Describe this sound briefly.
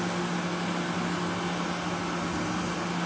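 Bobrick AirCraft automatic hand dryer running: a steady rush of blown air over a constant low hum from the blower motor.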